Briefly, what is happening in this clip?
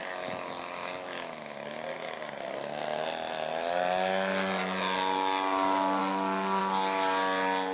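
Small aerobatic propeller plane's engine running through manoeuvres, its pitch rising and falling with the throttle.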